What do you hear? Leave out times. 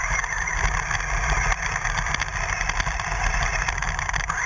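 Onboard sound of an RC car driving over rough grass: steady, loud motor and drivetrain noise mixed with rumble from the ground.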